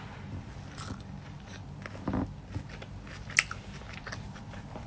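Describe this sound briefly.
Close-up chewing of a lettuce and chicken salad.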